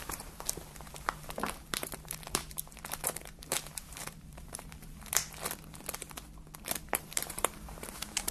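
Close-miked crinkling and crackling of something handled in the hands, with many small irregular crinkles and ticks.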